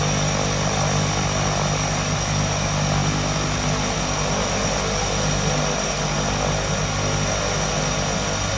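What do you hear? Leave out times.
De Havilland Canada DHC-6 Twin Otter's two PT6A turboprop engines running at taxi power: a steady propeller drone under a thin, high turbine whine.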